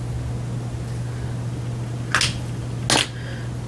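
Two sharp clicks about three-quarters of a second apart, the second louder, from a lipstick tube being handled, over a steady low hum.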